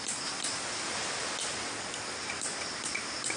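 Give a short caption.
Metal tent peg being struck with the back of a hatchet.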